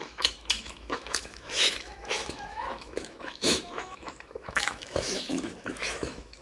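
Mouth sounds of eating large steamed pork momos: bites into the soft dumplings and wet chewing, an irregular run of small sharp smacks and clicks, several a second.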